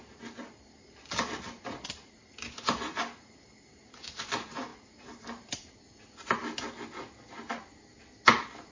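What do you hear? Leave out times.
Kitchen knife chopping a red bell pepper on a wooden cutting board.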